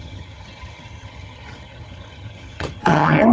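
A faint steady hum for about three seconds, then near the end a short, loud cry of surprise from a woman, an "oh!" that rises in pitch.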